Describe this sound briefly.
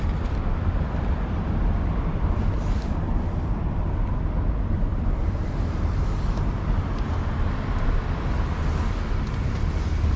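Steady low rumble of road traffic, with a few faint knocks from handling.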